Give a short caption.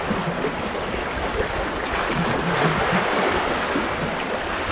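Small sea waves washing over rocks and pebbles along the shore, with wind buffeting the microphone.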